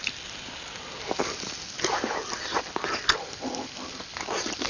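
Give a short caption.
Close-miked eating sounds: chewing and mouth noises on slices of grilled grilling cheese. Under them runs a steady crackle of cheese sizzling on an electric grill plate, broken by many small clicks.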